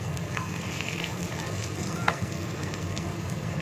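Egg-and-breadcrumb-coated potato cutlets shallow-frying in hot oil in a nonstick pan: a steady sizzle with scattered small crackles, and one sharper tick a little after two seconds in.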